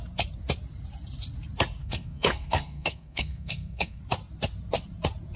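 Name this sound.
knife chopping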